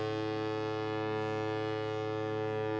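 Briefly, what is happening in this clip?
A ship's horn sounding long, steady blasts on one deep pitch, three of them with short pauses between: the customary long horn signals of a ship departing harbour.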